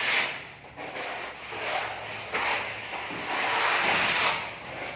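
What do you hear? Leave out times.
Hand sanding of a patched plaster wall.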